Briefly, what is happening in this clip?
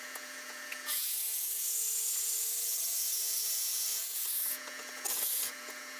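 Corded jigsaw cutting through 1/8-inch aluminum angle: the motor runs at a steady pitch while the blade rasps through the metal.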